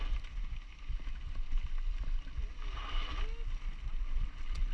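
Wind buffeting a handlebar-mounted action camera's microphone over the rumble of mountain bike tyres rolling on a gravel track. A brief higher hiss swells twice, at the start and about two and a half seconds in.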